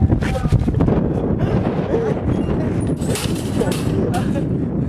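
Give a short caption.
Laughter and voices over knocks and rattles of a wire shopping cart and a plastic wheelie bin.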